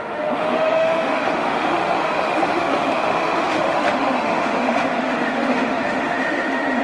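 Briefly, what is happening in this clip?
Alstom Citadis tram running along its track.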